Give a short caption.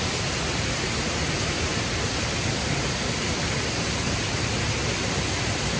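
Steady rush of a flowing mountain stream mixed with falling rain, an even hiss with a heavy low rumble underneath.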